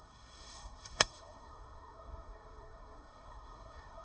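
An iron golf club swishes through the downswing and strikes the ball with a single sharp click about a second in. It is a clean, well-compressed strike that the golfer says felt great on the club face, with only a shallow divot taken.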